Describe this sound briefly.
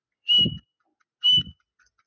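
Caged grey francolins (teetar) calling: a long series of short, sharp whistled notes.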